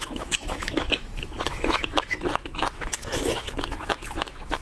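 A person chewing beef bone marrow close to the microphone: many quick, irregular clicking mouth sounds with no pauses.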